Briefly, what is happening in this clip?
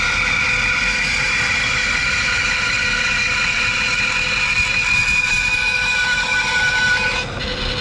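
Laguna 14-inch bandsaw running steadily while its blade rips a thin strip, about 5 mm thick, off a length of timber fed slowly along the fence; the cut runs smoothly. The whine holds steady.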